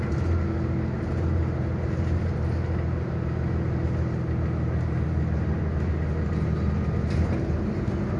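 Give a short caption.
Double-decker bus on the move, heard from inside its upper deck: a steady low engine drone and road noise, with occasional clicks and knocks.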